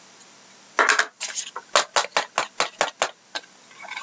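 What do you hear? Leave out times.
Rigid cardboard trading-card box being opened and handled, its lid and inner box knocking and clicking.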